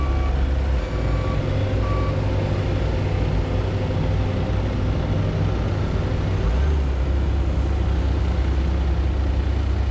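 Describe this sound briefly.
Heavy diesel machinery running steadily, mainly the CAT AP655F asphalt paver laying asphalt.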